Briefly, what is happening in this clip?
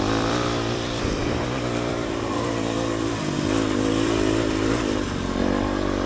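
Dirt bike engine under load, revving up and falling back again and again.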